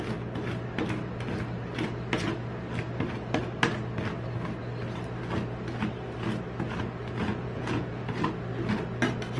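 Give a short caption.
Metal spatula scraping and tapping on the frozen steel plate of a rolled ice cream pan while the ice cream mixture is spread and smoothed, giving irregular sharp clicks and scrapes over a steady low hum.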